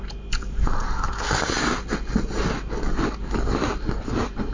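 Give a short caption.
Close-miked biting and chewing of a moulded block of purple-and-white coloured ice: dense, sharp icy cracks and crunches throughout.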